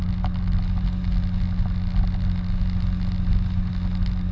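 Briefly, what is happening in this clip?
Car driving at highway speed: a steady, loud low drone of engine and tyre noise with a constant hum, broken by scattered short knocks.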